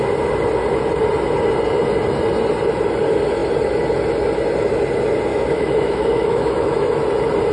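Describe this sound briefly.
Pet grooming dryer blowing steadily: a constant rush of air with a steady hum that does not change throughout.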